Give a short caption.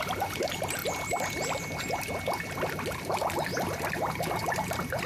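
Water pouring and trickling steadily into an eel-rearing tank, with a constant patter of small splashes on the surface.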